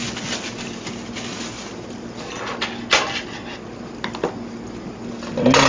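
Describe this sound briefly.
Scattered clinks and knocks of cooking utensils and a plastic food container on a table.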